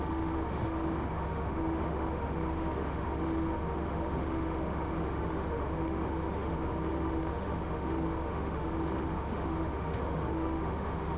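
City bus engine idling, heard from inside the passenger cabin: a steady low rumble with a hum that breaks off briefly at regular intervals.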